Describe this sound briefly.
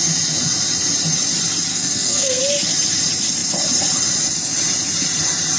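Tap water running steadily into a stainless steel sink during a puppy's bath.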